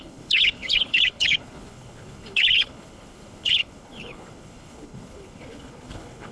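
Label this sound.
budgerigar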